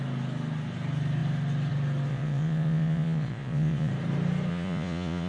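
A loud, steady low hum, like a running engine, that shifts slightly in pitch about three and a half seconds in.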